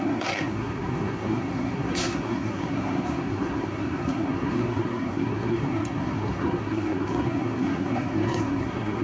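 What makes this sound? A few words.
cooking pan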